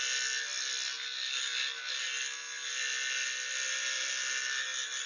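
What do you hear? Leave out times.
Scroll saw running steadily with a constant hum, its reciprocating blade cutting thin plywood.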